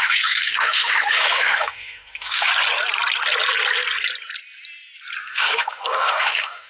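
Liquid rendered pork lard poured from a metal ladle into an earthenware crock of fried pork pieces, splashing and trickling in three pours of about a second and a half each, then fainter near the end.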